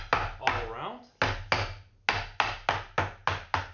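Mallet tapping along a thin wooden strip laid over a plywood board, quick taps about three to four half a second in two runs with a short pause in the middle. The taps press protruding screw tips into the strip to mark where its pilot holes go.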